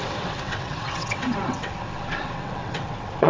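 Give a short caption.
Chicken stock poured from a glass measuring jug into a pot of curry, a steady splashing pour of liquid into liquid.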